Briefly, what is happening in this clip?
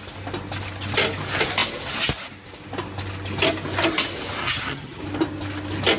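Rotary premade-pouch packing machine running, filling popcorn bags.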